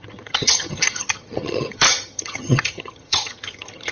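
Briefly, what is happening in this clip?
Close-miked eating: chewing and biting on duck meat soaked in slimy ogbono soup, a dense run of wet smacks, clicks and crunches.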